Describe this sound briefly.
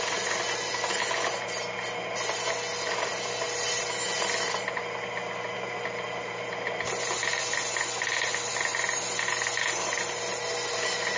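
An antique electric wire wheel running and brushing a metal wheel rim clean: a steady motor hum under a harsh, continuous scraping.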